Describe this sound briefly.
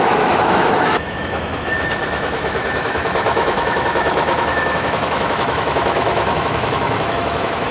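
Budapest trams running on street track: steel wheels rolling and clattering on the rails.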